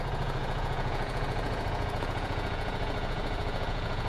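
BMW G310GS's single-cylinder engine idling steadily.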